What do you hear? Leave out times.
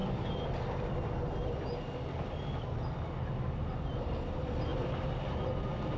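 Heavy truck diesel engines running steadily.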